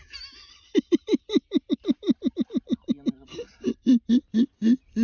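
A person laughing hard: a quick run of short laugh pulses, about five a second, that turns into slower, louder ones near the end.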